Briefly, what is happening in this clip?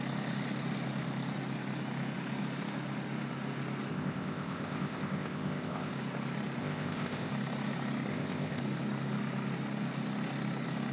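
A pressure washer's engine running steadily under load, with the hiss of high-pressure water from a round surface cleaner spraying across brick pavers.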